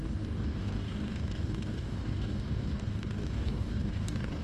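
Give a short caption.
Small boat's outboard motor running steadily at low speed, a constant low hum.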